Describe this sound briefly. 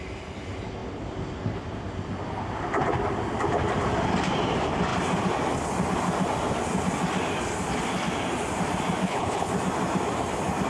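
A South West Trains Class 450 Desiro electric multiple unit running past close by, with steady wheel-on-rail noise and repeated clicks over the rail joints.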